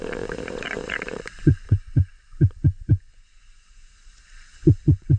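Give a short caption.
Underwater glottal calls made in a spearfisherman's throat to lure fish within range of his speargun.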